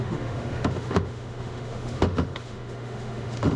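Sandwich making at a sub shop counter: a handful of short, sharp knocks and taps over a steady low hum.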